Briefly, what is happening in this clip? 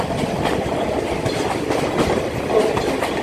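Passenger train running along the track, heard from an open carriage window: steady rumble and rushing air with wheels clacking over rail joints.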